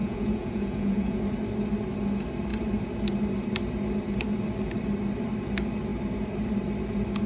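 Transfer-tape masking being picked and peeled off a laser-scored plywood round with a hooked weeding tool: small sharp clicks and ticks at irregular intervals, starting about two and a half seconds in, over a steady low hum.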